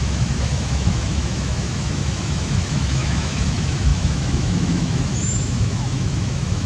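Steady outdoor background noise with a low rumble and no distinct event.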